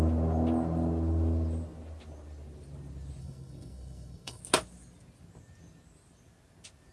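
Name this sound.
vehicle engine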